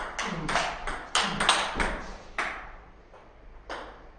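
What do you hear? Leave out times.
Table tennis rally.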